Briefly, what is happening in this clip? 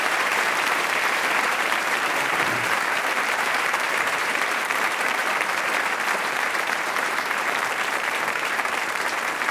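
Audience applauding.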